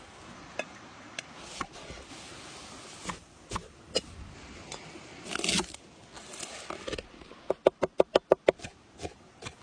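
Wood fire crackling with scattered sharp cracks. A crunch as a steel cleaver cuts into a head of garlic on a wooden board, then about half a second in which the cleaver chops rapidly on the board, about nine sharp strikes, followed by diced vegetable scraped along the blade.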